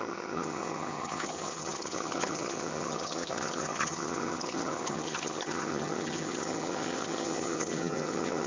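Screw cone log splitter running steadily, its threaded steel cone boring into a birch log with repeated sharp cracking and splintering as the wood tears, until the log splits apart near the end.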